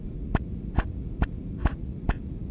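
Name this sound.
ticking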